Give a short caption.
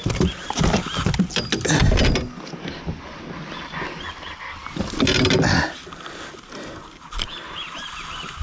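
A rapid run of knocks and thuds on a bass boat as a freshly landed largemouth bass thrashes and is handled.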